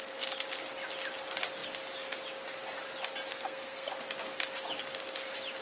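Birds chirping now and then, with a few sharp light clicks of chopsticks against a ceramic bowl.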